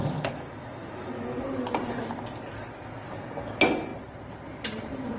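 A metal ladle clinking and scraping against a steel pot while simmering milk is stirred. There are several separate sharp clinks, the loudest about three and a half seconds in.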